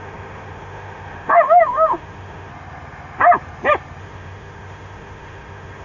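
Alaskan Malamute barking: a quick run of about four short yelping barks, each rising and falling in pitch, then two more single barks about two seconds later.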